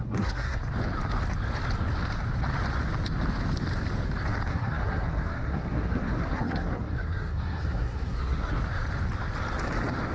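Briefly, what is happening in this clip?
Wind buffeting the microphone over the steady rush and rattle of a mountain bike descending a rough trail at speed.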